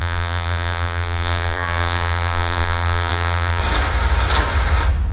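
ABI electric actuator running on its geared motor: a steady mechanical whir with a click a little under two seconds in, stopping about five seconds in.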